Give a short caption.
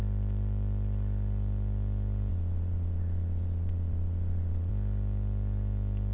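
Loud, steady electrical hum with a stack of overtones, unchanging throughout, and a few faint computer keyboard clicks over it.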